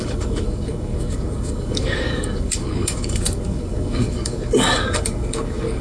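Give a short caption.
Hand wrench working the pulley bolts on a newly fitted seawater pump: faint metal scrapes and light ticks.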